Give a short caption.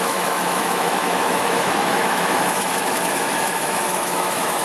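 Blanchard #27-48 vertical-spindle rotary surface grinder running under power: a loud, steady machine noise with a constant hum, mixed with coolant pouring into the tank.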